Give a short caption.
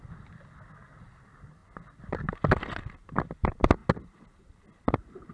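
Waves slapping against a small sailboat's bow and spray splashing over the foredeck, over a steady rush of wind and water.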